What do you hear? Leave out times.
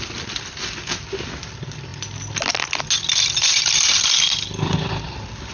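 Dry, brittle roasted multani mitti (fuller's earth) shards clinking and rattling against one another as the heap is stirred and shifted.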